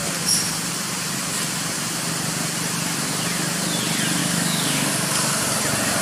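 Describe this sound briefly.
Steady outdoor background noise: an even hiss over a low steady hum.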